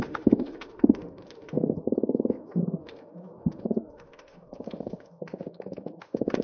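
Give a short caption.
Croakers calling underwater, picked up on hydrophones: a busy series of low croaking bursts, many close together or overlapping, with sharp clicks scattered between them.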